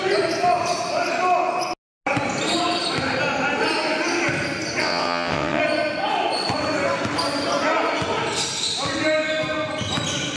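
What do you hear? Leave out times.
Game sound from a basketball game in a gymnasium: a basketball bouncing on the hardwood court amid overlapping players' and spectators' voices, with the hall's reverberation.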